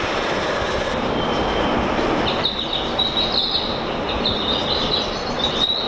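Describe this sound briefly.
Seibu Railway commuter train heard from inside the carriage: a steady running rumble of wheels on rail.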